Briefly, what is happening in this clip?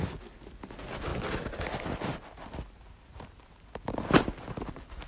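Close, scratchy rustling and crackling with irregular soft thumps as a cat moves against the phone and the bedding.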